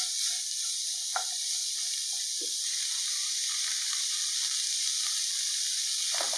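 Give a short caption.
Shredded cabbage, onion and green peas sizzling in oil in a pan while a wooden spatula stirs them, with a steady high hiss and a handful of short scrapes and knocks of the spatula against the pan.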